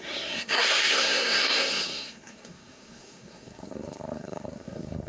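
A woman's voice: a long breathy, hissing exhale, then after a short pause a faint, low, fast-pulsing rattle in the throat, like a purr.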